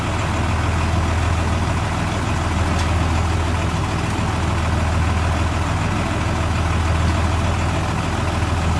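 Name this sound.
truck engine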